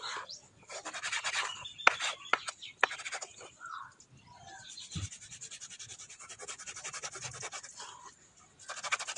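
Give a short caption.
Kitchen knife sawing back and forth through raw boneless beef and fat on a wooden cutting board: faint scraping strokes in short spells.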